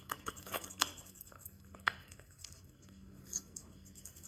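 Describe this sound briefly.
Quaker parrot nibbling raw red bell pepper.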